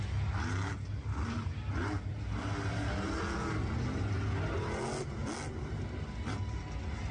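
Megalodon monster truck's supercharged V8 engine revving up and down several times as the truck drives across the dirt track.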